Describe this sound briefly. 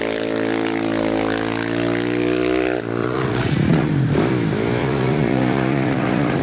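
Racing motorcycle engines under hard acceleration up a hill climb course. The revs climb and drop again and again, with a few abrupt breaks.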